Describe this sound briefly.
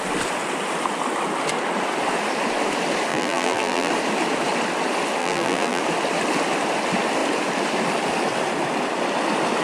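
Shallow mountain trout stream rushing steadily over rocks in riffles.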